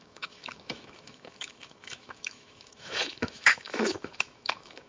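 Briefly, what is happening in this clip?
Close-miked eating of a braised pig's trotter: wet chewing, biting and lip-smacking, a rapid run of small mouth clicks.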